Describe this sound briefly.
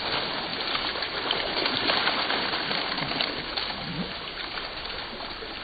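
Water splashing and trickling as freshly made khanom chin rice noodles are swished and rinsed by hand in a plastic basket.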